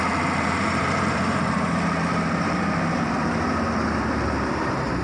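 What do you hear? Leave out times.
Diesel engine of a Titian Mas intercity coach pulling away at low speed, running steadily.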